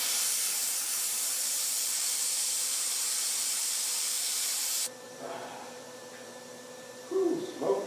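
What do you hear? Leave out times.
MIG welder arc crackling and hissing while plug-welding a 14-gauge bumper brace bracket through the trunk pan into the frame rail.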